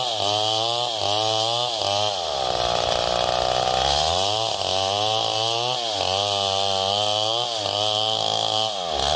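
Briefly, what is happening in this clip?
Stihl MS070 two-stroke chainsaw cutting lengthwise through a coconut palm log.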